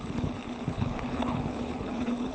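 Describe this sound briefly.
Desktop computer hard drive running in a Dell Dimension tower.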